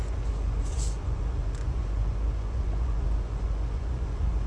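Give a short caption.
Steady low rumble of the Pontiac G8's Magnacharger-supercharged V8 idling, heard from inside the cabin, with a few brief faint high ticks.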